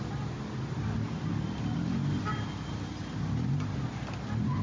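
Street traffic: a low steady rumble with the engines of passing motor vehicles rising and falling in pitch, loudest near the end.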